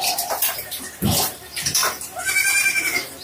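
A goat bleating faintly, one arching call about two seconds in, with a few spoon clinks against steel bowls before it.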